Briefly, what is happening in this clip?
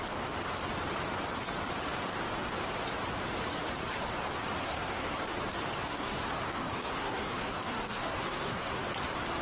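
Steady gentle rain, with scattered sharper drop ticks here and there.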